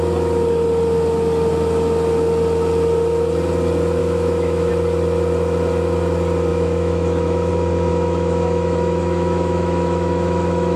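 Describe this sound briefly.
A water taxi's engine running at a steady cruise, heard from on board: a loud, even drone with a steady high tone over it. It comes in abruptly.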